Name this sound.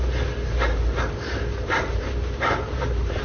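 breathing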